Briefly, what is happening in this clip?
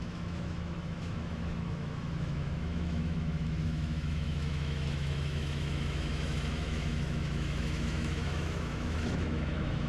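Engine of a Walker riding lawn mower running steadily while mowing, with small shifts in pitch as it works.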